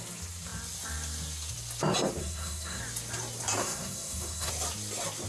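Cooked chickpeas tipped into a frying pan of hot oil and garlic: a loud burst of sizzling a little over one and a half seconds in, then a spatula stirring and scraping the pan, with smaller clatters, over steady frying.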